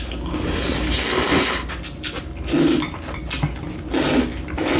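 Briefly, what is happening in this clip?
People slurping bibim ramen noodles and chewing: several loud slurps come at intervals, with light clicks of chopsticks on ceramic plates between them.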